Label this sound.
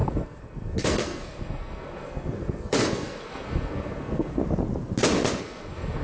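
firework battery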